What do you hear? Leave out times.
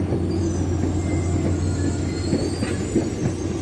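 Passenger coaches rolling slowly past at close range, steel wheels clattering over the rail joints with a wavering high-pitched wheel squeal.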